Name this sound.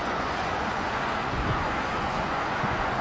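jet engine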